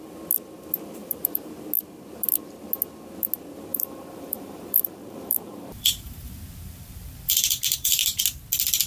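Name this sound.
flip-segment display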